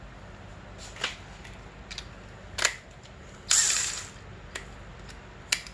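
Sharp metal clicks and knocks as a dirt bike's front brake caliper and its pins are handled, with a brief run of a cordless impact driver about three and a half seconds in as it backs out a caliper pin.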